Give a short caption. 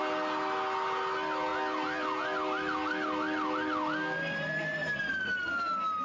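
Truck air horns held in one long, steady, loud blast.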